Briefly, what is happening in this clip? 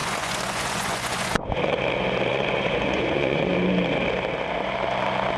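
Heavy rain falling on a flooded street, a steady hiss.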